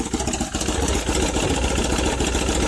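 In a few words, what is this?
motorcycle engine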